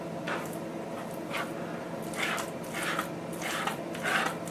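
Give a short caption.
Knife slicing raw bacon against a plastic chopping board.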